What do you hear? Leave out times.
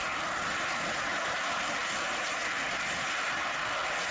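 Boeing 737-800 airliner's jet engines roaring on the landing roll just after touchdown.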